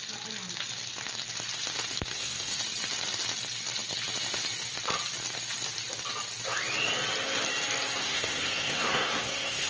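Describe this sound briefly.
Cubed wagyu beef sizzling steadily in its fat on an electric griddle plate, with scattered clicks and scrapes of tongs turning the pieces.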